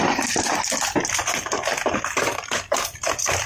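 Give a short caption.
Rain falling, a dense, irregular patter of drops.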